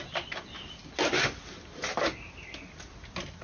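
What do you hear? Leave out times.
Light clicks and knocks of a Keurig coffee maker being handled.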